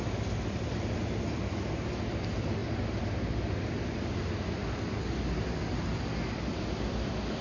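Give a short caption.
Steady low rumbling noise, even in level throughout, with nothing standing out from it.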